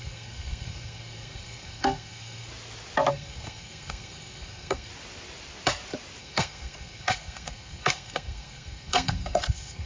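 Machete chopping into a green bamboo pole: sharp, separate strikes, two in the first half, then a run of about one every three-quarters of a second from about five and a half seconds in, ending in a quick cluster of hits.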